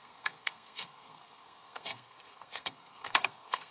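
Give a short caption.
Scattered light clicks and taps of a 25-pin ribbon cable connector and its grey flat cable being handled and pressed into place on a CNC controller board.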